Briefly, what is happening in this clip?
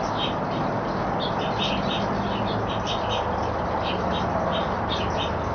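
Small finches chirping and twittering, many short high calls tumbling over one another throughout, over a steady low background rumble.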